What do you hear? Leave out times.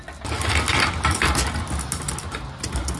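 Casters of an empty steel motorcycle dolly rolling under hand pushing over rough, pebbly concrete at a garage entry ramp.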